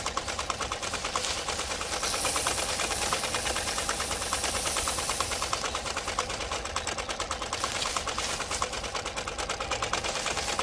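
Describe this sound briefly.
Small electric motor in a model engine driving a miniature threshing drum through a rubber belt: a fast, steady mechanical rattle.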